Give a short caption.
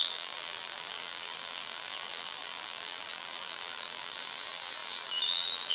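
Male blue-and-white flycatcher singing.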